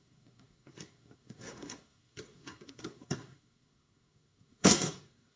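Fuel pump lock ring scraping and rubbing against the tank as it is worked by hand, in short scratchy bouts. The ring will not catch because the new tank seal holds it up. About four and a half seconds in there is one loud thump.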